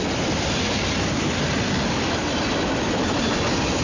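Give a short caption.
Freight cars of a long train (covered hoppers, tank cars and an autorack) rolling past close by: a steady rumble of steel wheels on rail, with repeated clicks as the wheels cross rail joints.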